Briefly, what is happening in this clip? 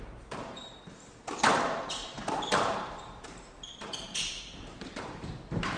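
Squash ball struck by rackets and smacking off the front wall and glass side walls through a long rally.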